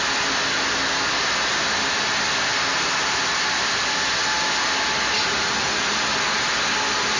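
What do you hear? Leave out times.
Sawmill log carriage feeding a Japanese kalapanax (sen) log through the saw.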